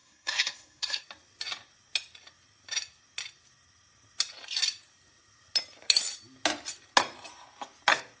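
A metal spoon clinking and scraping against a steel kadhai in short, irregular strokes, stirring mustard, fennel and fenugreek seeds as they dry-roast. The strokes come thicker and louder about five and a half seconds in.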